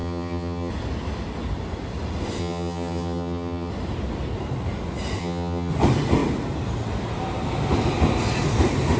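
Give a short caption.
JR East HB-E210 diesel-hybrid trains.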